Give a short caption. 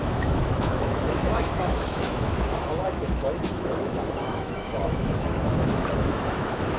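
Sea surf washing against jetty rocks, a steady rushing wash, with wind buffeting the microphone in low rumbles.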